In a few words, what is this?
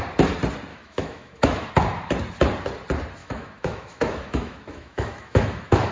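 punching pads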